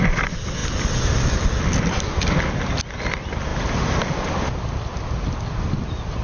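Wind buffeting an action camera's microphone, a steady low rumble, with a few brief clicks from handling the fishing rod and baitcasting reel.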